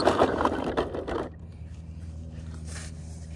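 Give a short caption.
Plastic toy garbage truck and toy bins being handled on rough concrete: several bursts of plastic clattering and wheels scraping, with sharp clicks, over a steady low hum.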